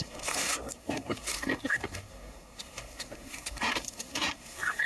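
Irregular clinks and knocks of metal engine parts and tools being handled on an engine block during piston fitting, the loudest knocks about four seconds in.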